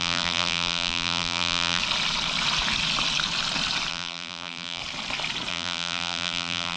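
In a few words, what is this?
frying fish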